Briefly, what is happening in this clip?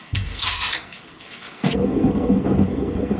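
Saucepan of liquid on an electric hot plate: a couple of brief scrapes and splashes as it is stirred.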